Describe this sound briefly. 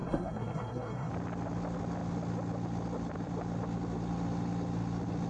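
Car engine powering a wooden jukung riverboat, running steadily at low revs.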